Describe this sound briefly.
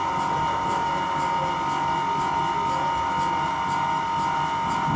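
Steady machine hum from running MRI magnet-room equipment during a liquid helium fill, with a constant high whine and an even hiss underneath.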